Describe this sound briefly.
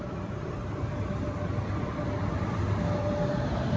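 Freight train passing on the rails.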